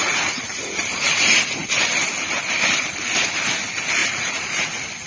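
Black plastic bag rustling and crinkling in irregular bursts as a hand rummages inside it.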